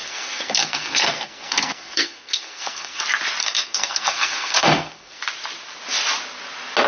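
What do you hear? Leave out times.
Wire brush scrubbing a rusty steel drawknife blade in an electrolysis rust-removal bath.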